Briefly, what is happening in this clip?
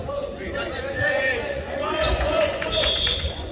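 Volleyball thumping a few times on the hardwood court and off players' hands, over players' chatter echoing in a large gym.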